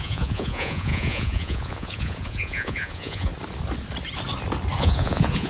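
Troop of gray langurs moving and feeding on bare ground: scattered rustling and scuffling, with a few short high squeaks around the middle. The activity grows louder near the end.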